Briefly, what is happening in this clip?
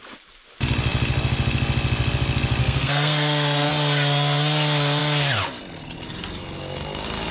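Chainsaw cutting through the wooden posts of a barn frame.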